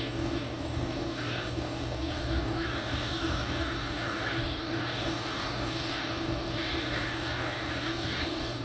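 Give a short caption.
Steady blowing hiss over a low hum, typical of a hot-air rework station's blower running while a surface-mount resistor is lifted off a TV main board.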